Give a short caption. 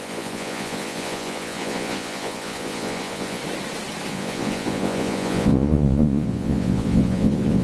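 Heavy rain falling steadily as an even hiss.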